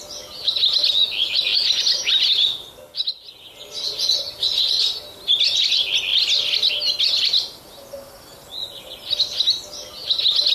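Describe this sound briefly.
Birdsong: clusters of quick, high chirps with short pauses between phrases.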